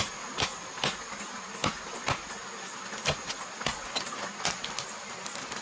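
Machete chopping into a small tree trunk: about eight sharp strikes at an uneven pace, with lighter knocks between, over a steady high insect drone.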